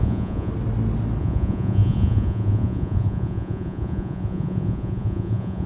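An engine or motor running steadily with a low hum and rumble.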